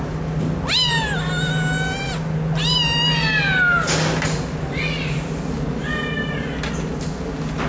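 Kittens meowing: two long, high meows that fall in pitch, about a second and a half and three seconds in, then a few shorter, fainter meows. A sharp tap comes just before the first meow.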